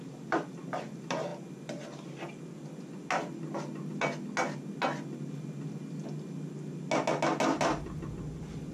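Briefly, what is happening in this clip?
A spatula stirring and scraping stir-fried broccoli and vegetables in a wok, with scattered sharp knocks of the spatula against the pan.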